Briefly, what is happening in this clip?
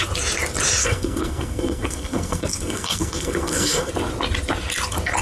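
Eating sounds: meat being pulled off a sheep's head by hand and chewed, a dense, irregular string of short sharp clicks and crunches.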